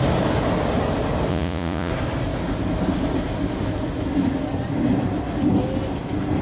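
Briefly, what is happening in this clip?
Passenger train running, heard from inside a coach.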